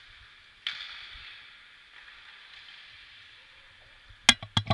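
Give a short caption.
Indoor ice hockey rink ambience.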